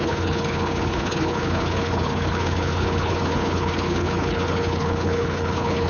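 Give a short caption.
Hovercraft engine and fan running steadily at a constant speed while the craft moves up onto its trailer, a loud unbroken drone with a steady hum.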